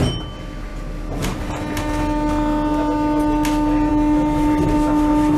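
Paris Métro Line 7 train's doors shutting with a thud, then the train pulling away: a steady motor whine over a low hum that grows gradually louder as it gathers speed.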